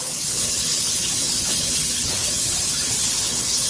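Kitchen tap running in a steady stream, starting and stopping abruptly.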